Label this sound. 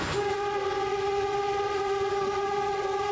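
train horn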